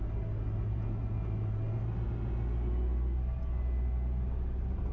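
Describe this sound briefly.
Skid-steer loader's diesel engine running steadily, a loud low rumble heard from inside the cab.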